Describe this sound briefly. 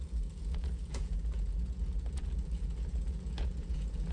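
Heavy wind rumble on the microphone of a camera riding on a moving bicycle, with frequent small clicks and rattles as it rolls over stone paving.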